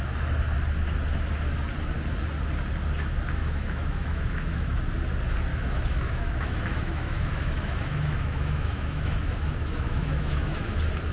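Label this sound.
traffic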